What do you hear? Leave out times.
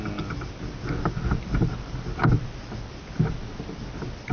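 Plastic power adapter and its cord being handled and wound, giving irregular clicks and knocks over a low rumble.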